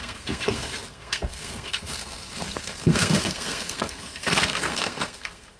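Footsteps over debris-strewn floor: irregular crunching and crumpling of paper and cardboard underfoot, with knocks, the heaviest about three seconds in.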